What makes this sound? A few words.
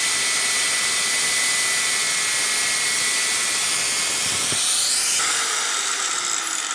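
angle grinder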